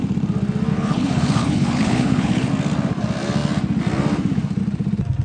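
Polaris ACE single-seat side-by-side's engine running as it is driven in circles on dirt. The note wavers up and down with the throttle, then drops to a lower note near the end.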